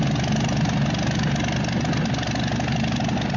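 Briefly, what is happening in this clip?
Bentley-Packard special's Packard V12 engine idling steadily, just after a cold start.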